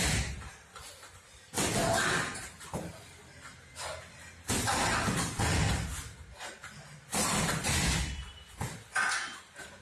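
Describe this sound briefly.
Gloved punches, knees and kicks landing on a hanging heavy punching bag, each strike a loud dull thud. The hits come in irregular combinations of one to three, with short pauses between.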